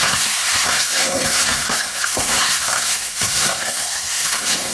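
Wet squishing and sloshing as a hand in a plastic bag kneads raw chicken wings in a thick ketchup marinade in a bowl, with small irregular clicks.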